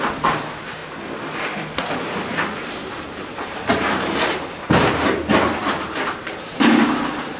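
Irregular scuffs, knocks and rustles from someone moving about on a rock floor while handling a camera, with one sharper thump about six seconds in.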